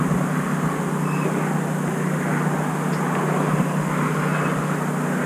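Boat motor running steadily: a constant low hum under an even rushing noise.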